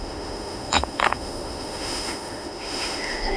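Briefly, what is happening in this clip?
Stones knocking together: a dull knock.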